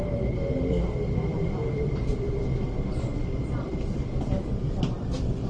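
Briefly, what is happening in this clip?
Inside an MTR West Rail Line train braking into a station: rumble and the whine of the traction motors, which falls slowly in pitch as the train slows.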